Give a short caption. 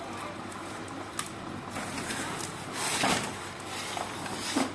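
A cardboard shipping box being slit open and pulled apart, with scraping, rustling and scattered knocks.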